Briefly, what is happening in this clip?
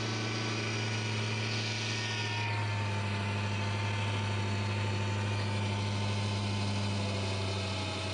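Dodge Challenger Hellcat's supercharged 6.2-litre HEMI V8 idling steadily.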